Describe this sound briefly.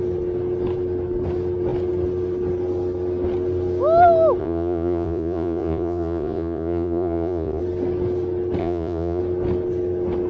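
Small boat's outboard motor running steadily underway, a constant drone.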